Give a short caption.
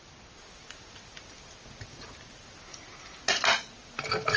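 Small handling noises as fingers work thin speaker wires and a screw-terminal connector at the metal rim of a cardboard chip can.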